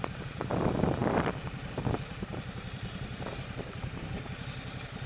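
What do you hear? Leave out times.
Motorcycle engine running steadily at low speed as the bike rolls slowly over loose gravel.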